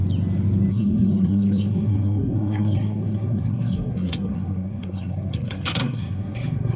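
A steady low motor hum, with a few light clicks and knocks.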